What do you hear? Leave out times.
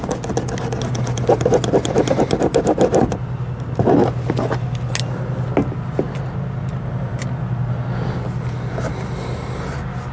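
Hands rigging fuel hoses into a fuel can.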